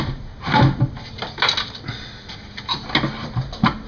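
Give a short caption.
Composite intake manifold for a 4.7 L V8 being handled and seated onto the cylinder heads: irregular knocks, clunks and rattles of plastic against the engine and hoses, with a few louder thumps.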